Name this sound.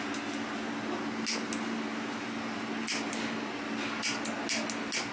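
lighter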